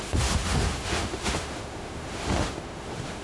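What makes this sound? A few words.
body movement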